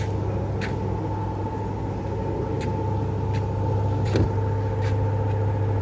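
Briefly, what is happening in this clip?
A steady mechanical hum with two steady higher whining tones over it, unchanging throughout. Scattered light clicks and taps sound over it, about a dozen in all.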